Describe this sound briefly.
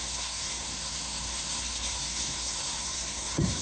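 Kitchen faucet running in a steady stream into a stainless steel sink.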